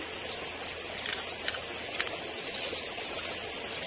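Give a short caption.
A forest stream running steadily.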